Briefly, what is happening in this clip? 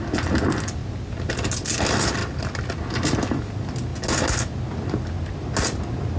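Tiny dominoes clicking and clacking against each other as they are gathered and dropped into a clear zip-top plastic bag.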